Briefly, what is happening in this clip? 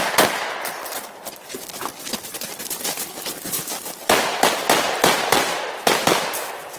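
Pistol shots fired in a practical shooting stage.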